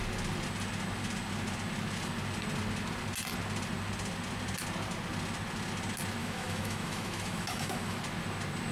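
A handful of short, sharp clicks and taps as a smartphone's back cover and fingerprint-sensor flex cable are handled with metal tweezers, over a steady low background hum.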